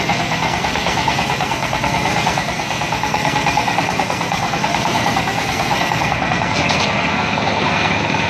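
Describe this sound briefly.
Homemade engine-driven circular sawmill running, its large blade ripping through mahogany over the engine's steady, rapid chugging.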